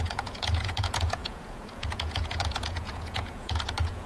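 Typing on a computer keyboard: quick, irregular key clicks in runs, with a brief pause about halfway through.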